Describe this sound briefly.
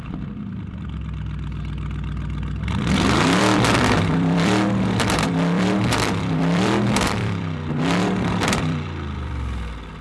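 Lamborghini Urus twin-turbo V8, fitted with a loud Capristo exhaust, revved hard while standing still. It idles.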